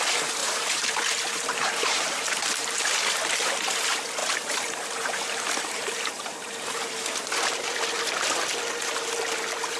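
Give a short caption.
Water rushing and splashing along the hull of a Hobie Adventure Island sailing kayak moving through choppy sea, with many short splashes of spray. A faint steady hum runs underneath.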